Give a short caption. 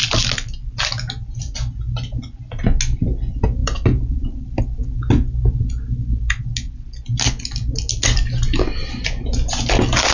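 Trading cards and foil pack wrappers being handled on a table.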